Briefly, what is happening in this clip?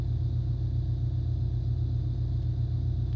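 A steady low machine hum.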